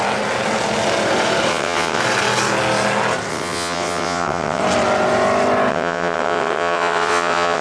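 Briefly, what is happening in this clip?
Dirt-track stock cars running laps on a clay oval, several engines at high revs whose pitch rises and falls as the cars accelerate down the straights and lift for the turns.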